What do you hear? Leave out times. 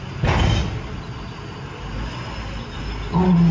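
Roll-off garbage truck's diesel engine running.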